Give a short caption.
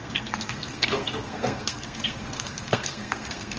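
Hot oil ladled over a slab of braised pork belly held on a perforated skimmer above a wok, sizzling and crackling with frequent sharp pops. A steady low hum runs beneath.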